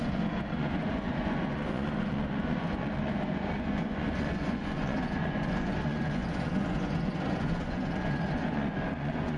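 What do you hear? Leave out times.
Volvo Wright Renown bus heard from inside while under way: loud, steady engine and drivetrain noise with a churning sound likened to a washing machine, which the uploader guesses is a failed differential.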